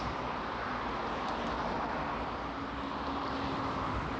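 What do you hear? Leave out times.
Steady street traffic noise from a nearby road.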